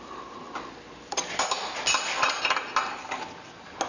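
Metal tools and steel parts clinking and clattering as they are handled, in a busy run after a quiet first second, with one more sharp clink near the end.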